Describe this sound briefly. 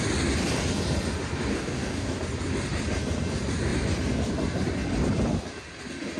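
Freight train cars rolling past, a continuous rumble of steel wheels on rail that swells and dips briefly a few times.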